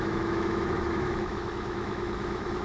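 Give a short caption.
Mercedes-Benz O405N2 city bus engine running at low revs.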